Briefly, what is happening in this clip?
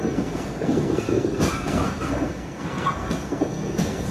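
NYC Subway R32 train running along the track, heard from inside the car.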